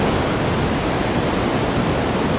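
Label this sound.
waterfall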